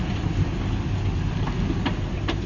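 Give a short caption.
Land Rover Defender crawling slowly over rocks off-road, its engine running low and steady and growing louder as it comes close.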